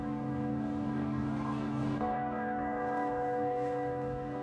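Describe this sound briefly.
A large bell tolling slowly.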